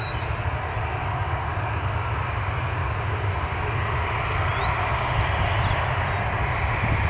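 Boeing 747-400 Freighter's four jet engines running as the aircraft rolls along the runway, a steady rumble and hiss that grows slightly louder from about the middle. Near the end come a couple of sharp low thumps.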